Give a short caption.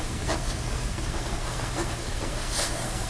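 Fine steel nib of a Caran d'Ache 849 fountain pen scratching across lined paper as it writes words, in short irregular strokes, over a steady low hum.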